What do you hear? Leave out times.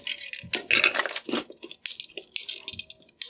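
Screwdrivers prying at the plastic housing of an LED headlight: irregular clicks, snaps and scraping as plastic clips pop loose and the plastic parts knock against each other.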